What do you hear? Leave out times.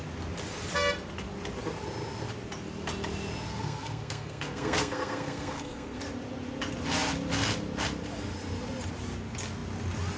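Hand work on a petrol chainsaw's engine: metal parts clinking and knocking as it is taken apart, over a steady background of street traffic with vehicle horns.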